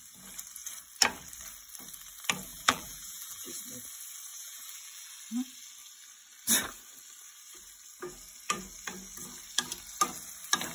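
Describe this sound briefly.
Shrimp frying in a nonstick pan with a steady sizzle, while a wooden spatula stirs and scrapes, tapping against the pan in many irregular clicks.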